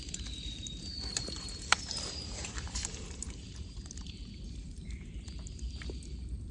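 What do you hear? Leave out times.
Wet mangrove mud squelching and sucking as an arm digs down into a crab burrow, with scattered sharp clicks.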